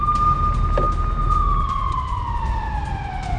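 A siren wailing in a slow rise and fall: it holds high, slides down for about two seconds, then climbs again near the end, with a low rumble beneath it.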